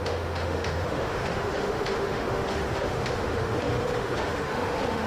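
Hooves of a Postier Breton draught horse clip-clopping at a walk on a paved road, about two to three hoofbeats a second, with a steady rolling noise from the horse-drawn wagon underneath.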